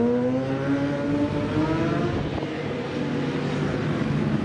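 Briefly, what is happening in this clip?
Superbike racing motorcycle engines revving hard, their pitch climbing and dropping through gear changes as several bikes lap the circuit.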